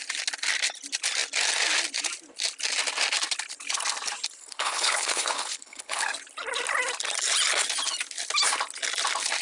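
Plastic sheeting, an old vinyl flex banner and sacking, rustling and crinkling as it is handled and spread out by hand, in irregular crackles with a louder rustle about seven and a half seconds in.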